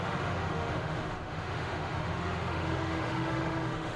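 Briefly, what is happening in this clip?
Claas Jaguar forage harvester chopping maize and blowing it into a trailer pulled by a John Deere 7R tractor: a loud, steady drone of engines and the chopper, with a thin high whine over it.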